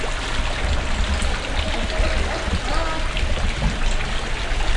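Courtyard fountain splashing and trickling steadily, over a low steady rumble.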